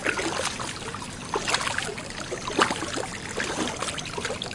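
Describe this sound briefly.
Water sloshing and splashing in irregular bursts as a lion wades through a shallow swamp.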